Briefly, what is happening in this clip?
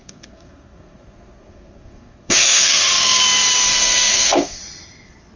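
Industrial pneumatic screwdriver: scattered sharp metal clicks as the tool is handled and adjusted.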